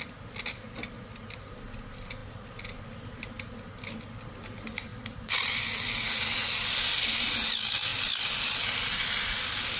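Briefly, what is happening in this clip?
Light clicks of plastic parts being handled.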